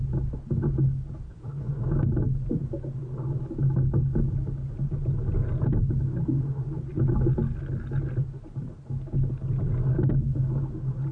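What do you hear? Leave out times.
Single scull being rowed at a steady, easy rate.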